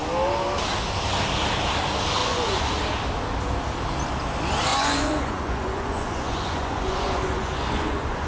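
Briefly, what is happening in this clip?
Road traffic noise from passing cars.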